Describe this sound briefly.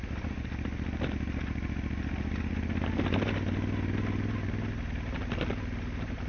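Moto Guzzi Stelvio NTX's transverse V-twin engine pulling steadily on a loose gravel track.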